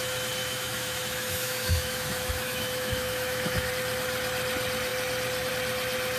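Three-cylinder Lego vacuum engine running on the suction of a vacuum cleaner. The vacuum gives a steady, even whine and airflow hiss, with a few light knocks about two to four seconds in.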